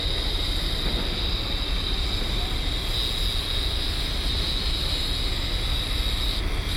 Power Station of Art, Shanghai - Construction site sounds
Standing on the top floor of the museum platform, Construction site sounds, Binaural recording, Zoom H6+ Soundman OKM II
Huangpu, Shanghai, China, December 2013